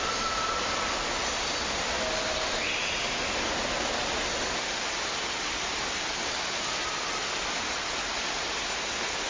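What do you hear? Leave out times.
Steady rushing of falling water from an indoor waterfall, a loud even hiss, with a few faint short bird calls above it.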